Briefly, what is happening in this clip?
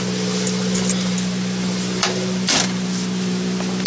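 1988 Toyota MR2 supercharged engine idling steadily, heard through its mufflerless SRT4 exhaust.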